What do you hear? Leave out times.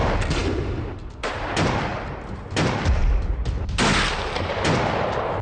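Rifle gunfire.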